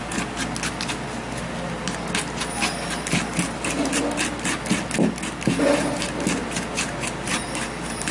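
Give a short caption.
Plastic spoon stirring a runny baking-soda paste in a plastic bowl: a steady run of quick wet scrapes and clicks.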